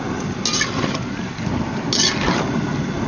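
Chicken pieces sizzling as they fry in oil in an aluminium pan, with a metal spoon scraping against the pan three times as they are stirred.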